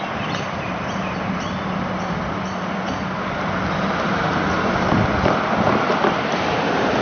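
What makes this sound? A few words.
vehicle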